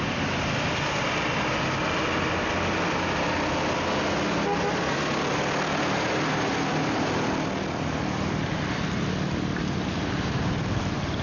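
Heavy road traffic passing close by: a cargo truck's diesel engine and tyres running past about halfway through, mixed with cars and a motorcycle, a steady unbroken engine and tyre noise.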